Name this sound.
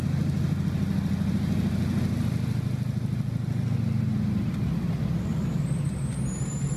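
aircraft engine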